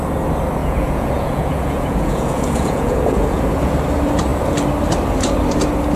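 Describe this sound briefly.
Single-engine Piper PA-28-180 Cherokee's four-cylinder Lycoming piston engine droning steadily as the plane flies past overhead.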